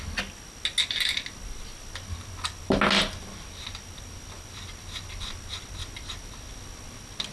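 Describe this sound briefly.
Small clicks, taps and scrapes of hands fitting an accessory onto a Dremel 3000 rotary tool.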